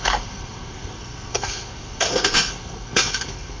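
Light metal clinks and clacks of an anodised aluminium tea kettle being handled, its lid set in place and wire handle taken up. One click comes near the start, a quick cluster of clacks about two seconds in, and one more sharp click near the end.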